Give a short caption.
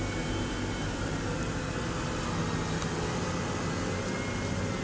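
Diesel engines of a tractor and a Claas Jaguar forage harvester running steadily under load while chopping maize, heard from inside the tractor's cab: a deep, even drone with a faint high whine above it.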